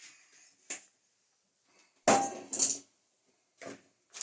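A colander nested in a mixing bowl is set down on a wooden table with a sharp clatter and a brief ring about two seconds in. A softer knock follows near the end, after light handling noise at the start.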